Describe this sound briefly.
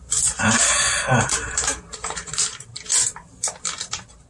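Irregular handling noises of small objects being moved and fiddled with on a desk: scattered clicks, taps and rustles.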